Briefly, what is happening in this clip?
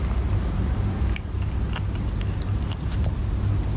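Cats biting and gnawing a dry silver vine (matatabi) stick: scattered small crisp clicks and crunches, irregular, over a low steady hum.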